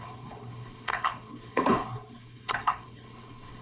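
Computer mouse clicking: three quick pairs of clicks about a second apart, the middle one the loudest.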